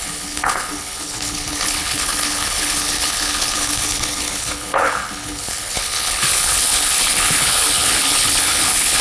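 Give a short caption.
Sliced red onions, leek and spring onion whites sizzling in hot oil in a stainless steel pot, with a few sharp clicks along the way.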